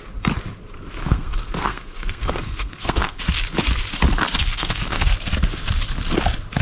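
Icelandic horse's hooves on grassy turf as it walks and then trots: an uneven run of soft steps and rustles.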